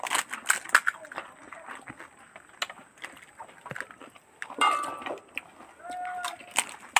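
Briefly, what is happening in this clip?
Fuchka (pani puri) shells being cracked open, dipped in sour water and eaten in a hurry: many quick crisp cracks and crunches with wet sloshing and chewing.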